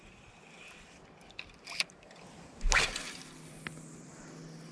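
A cast with a light spinning rod and reel: a sharp swish of the rod about three seconds in, the loudest sound, then a high hiss that falls away as line runs off the spool. A few small splashes and clicks from the water come before it.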